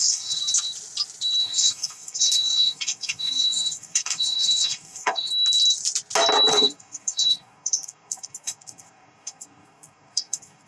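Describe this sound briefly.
Cicada nymphs sizzling and spattering in hot oil in a frying pan, with crackling pops.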